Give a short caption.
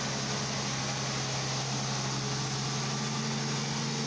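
Heavy diesel truck engines running steadily under load as a big-rig recovery truck hauls a loaded truck up a steep hill on a chain. The drone grows slightly louder as the trucks approach, and its pitch steps up a little late on.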